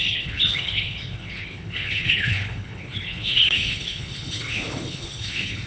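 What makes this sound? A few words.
bulbul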